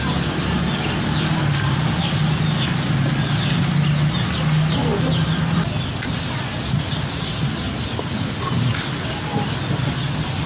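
Outdoor ambience: faint bird calls and a low steady hum, with a few sharp clicks.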